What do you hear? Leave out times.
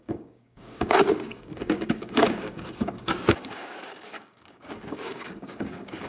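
Plastic packaging crinkling and crackling as a boxed figure is unpacked by hand. It starts with a few soft clicks.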